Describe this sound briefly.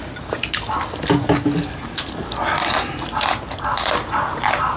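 Close-miked eating: a person biting and chewing food, with irregular wet clicks and crunches of the mouth and teeth.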